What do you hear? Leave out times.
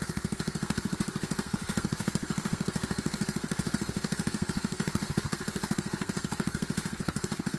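DuroMax 212cc single-cylinder engine running at a higher speed.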